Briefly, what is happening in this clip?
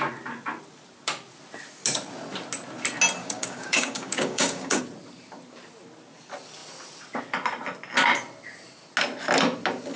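Steel tooling being handled and fitted at a metal lathe's tool post, with the lathe stopped: irregular clinks, clanks and knocks of metal on metal.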